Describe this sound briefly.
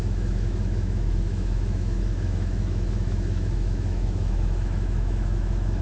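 1969 Dodge Super Bee engine idling steadily with the factory air conditioning running, heard from inside the cabin.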